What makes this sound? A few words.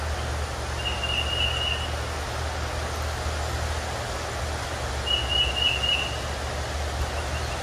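bird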